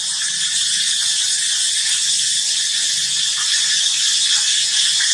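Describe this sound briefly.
Steady, high-pitched chorus of insects buzzing without a break.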